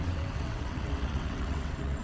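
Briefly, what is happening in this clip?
Heavy earthmoving machinery's diesel engine running steadily: a constant low rumble with an even hiss above it.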